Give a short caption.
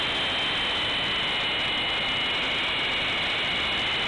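E-sky Big Lama coaxial electric RC helicopter in flight, heard from a camera on board.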